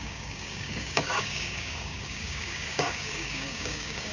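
Tofu and shredded coconut heart frying in a pan with a steady sizzle, stirred with a metal spatula that clinks sharply against the pan about a second in and again near three seconds.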